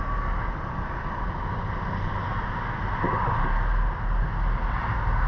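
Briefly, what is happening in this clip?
A car driving, its engine and tyres making a steady low rumble.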